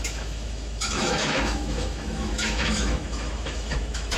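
A cast iron pan and oven rack sliding into a home oven with a metal scrape about a second in, then the oven door shutting with a sharp thump near the end.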